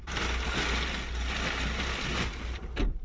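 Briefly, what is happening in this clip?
Bin bags and other items being loaded into a hatchback's boot: many irregular thuds and knocks against the car's body.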